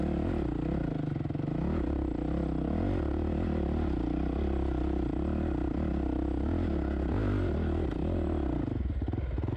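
Dirt bike engine running on a rough trail, the revs rising and falling over and over as the throttle is worked, easing off briefly near the end.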